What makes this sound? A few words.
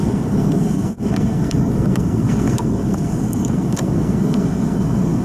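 catcher's mitt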